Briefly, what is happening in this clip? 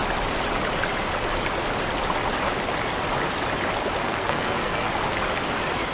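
A mountain stream and waterfall making a steady, even rush of running water, with faint high chirps now and then.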